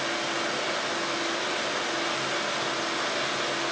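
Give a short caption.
Broan/NuTone ceiling exhaust fan running.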